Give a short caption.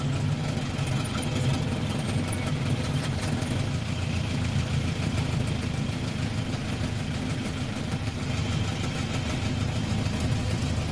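Delivery van's engine running steadily at low speed, heard from inside the cab as the van creeps forward.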